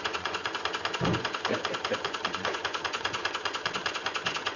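Large Bing horizontal toy steam engine running fast on live steam: an even, rapid chuff and clatter of exhaust beats, several a second, as it runs well.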